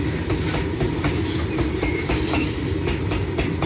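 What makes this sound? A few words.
freight train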